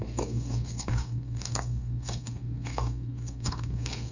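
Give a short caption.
Thick yellow slime being stretched, folded and pressed on a stone countertop.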